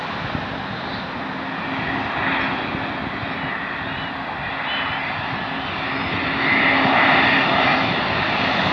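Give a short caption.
Airbus A350-900 airliner's Rolls-Royce Trent XWB turbofans on final approach.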